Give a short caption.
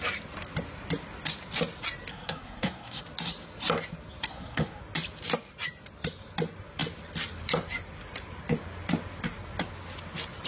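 A heavy cleaver chopping into the husk of a young green coconut on a wooden chopping block.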